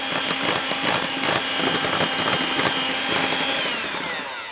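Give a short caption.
A few light clicks and taps.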